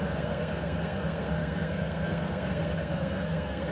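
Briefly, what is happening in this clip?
Harrison 12-inch swing gearhead lathe run in its slow range from a variable frequency drive.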